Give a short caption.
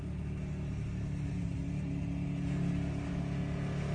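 Ducati 1098R's 90-degree V-twin through a Termignoni 70 mm racing full exhaust, riding along with the throttle opening and closing so its pitch rises and falls.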